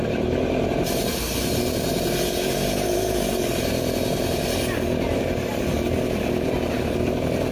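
Off-road truck engine revving hard and steadily. From about a second in to about five seconds in, a loud rushing hiss sounds over it.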